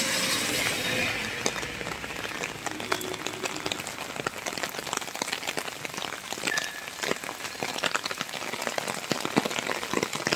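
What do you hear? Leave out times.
Steady rain falling, a dense patter of drops.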